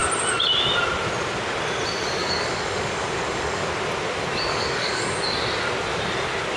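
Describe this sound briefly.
Small songbirds calling and singing over a steady background hiss: short high notes and whistled phrases throughout.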